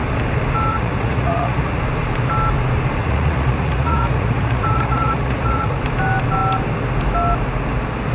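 BlackBerry Bold dialling tones: about ten short two-tone DTMF beeps, one per key press, at an uneven pace as a ten-digit phone number is keyed in, over a steady low hum.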